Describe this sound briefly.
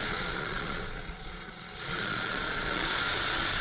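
Demolition derby truck's engine running hard, heard from inside the stripped cab.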